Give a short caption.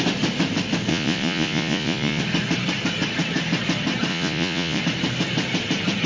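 Lo-fi cassette demo recording of raw death/black metal: heavily distorted guitars over fast, even drumming.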